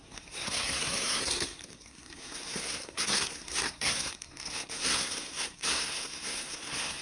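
Thin clear plastic bags stuffed with plush toys crinkling and rustling as a hand presses, pulls and handles them. The rustling starts about half a second in, with a run of sharper crackles through the middle.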